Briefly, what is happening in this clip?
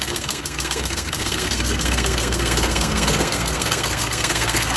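Treadle-powered Singer sewing machine stitching: a rapid, steady clatter from the needle mechanism.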